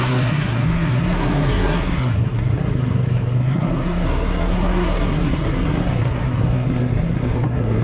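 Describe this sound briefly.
Polaris RZR side-by-side's engine running under load along an off-road trail. Its note rises and falls repeatedly as the throttle is opened and eased, over tyre and trail noise.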